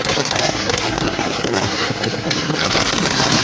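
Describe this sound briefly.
Open-pit coal mine blast: a row of blast holes detonating in quick succession, a loud continuous rumble packed with sharp cracks.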